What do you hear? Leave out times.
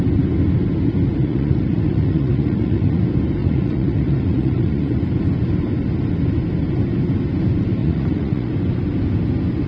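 Steady cabin noise inside a Boeing 787-8 on approach: a low, even rush of airflow and engine noise, with a faint steady whine.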